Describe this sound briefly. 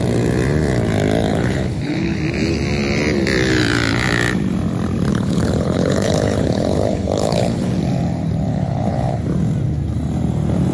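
Dirt bike engines revving and accelerating on a dirt race track, their pitch rising and falling over and over as the riders throttle up and ease off through the corners.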